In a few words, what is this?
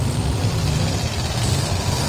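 car engine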